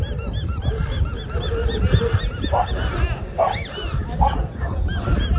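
A squeaky toy being squeezed rapidly, giving quick runs of high squeaks, several a second, that break off and start again.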